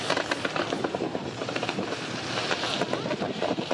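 Fireworks going off in a dense, rapid barrage of bangs and crackling, many reports a second with no letup.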